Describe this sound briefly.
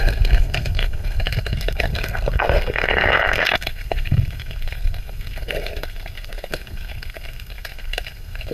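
Underwater sound of exhaled air bubbles rushing past the camera's microphone.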